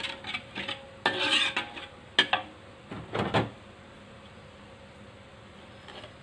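A metal spoon stirring and scraping chili sambal around a wok, with sharp clinks against the pan, for the first few seconds. Then the spoon stops and only a faint steady hiss from the simmering sauce remains.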